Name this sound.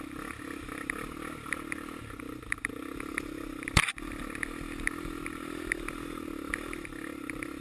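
ATV engine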